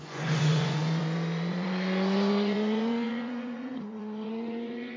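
Motorcycle engine accelerating, its note rising steadily, with a brief dip about four seconds in.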